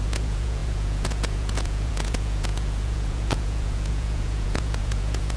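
Steady static hiss over a low hum, with a dozen or so faint, irregular clicks: recording noise.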